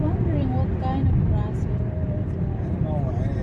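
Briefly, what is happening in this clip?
Steady road and engine rumble inside a car cruising at highway speed.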